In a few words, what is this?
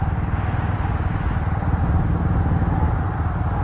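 motor vehicle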